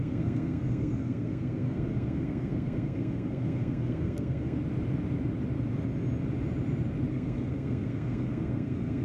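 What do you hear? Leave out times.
Steady cabin noise inside a Boeing 737-800 airliner during its descent: the drone of the CFM56 jet engines and the rush of airflow, heavy and low, with a steady low hum.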